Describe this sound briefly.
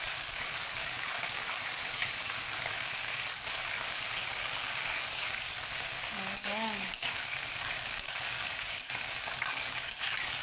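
Diced potatoes, carrots and mushrooms sizzling in a wok with a steady hiss, while a metal spatula scrapes and taps against the pan as they are stirred.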